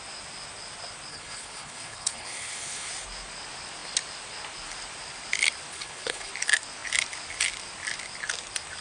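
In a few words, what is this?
chewing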